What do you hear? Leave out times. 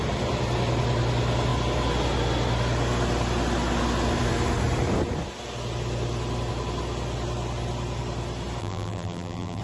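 Terex Pegson Metrotrak mobile jaw crusher's diesel engine and machinery running steadily.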